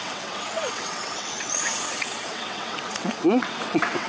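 Steady outdoor insect drone. Near the end comes a quick run of short, rising squeaks, the loudest sound here, while a baby macaque sucks milk from a feeding bottle.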